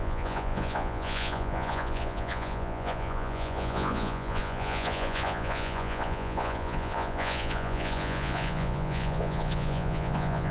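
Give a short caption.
Close-up eating sounds: wet squishing and stirring as rice is worked together with dal and curry, among many small clicks.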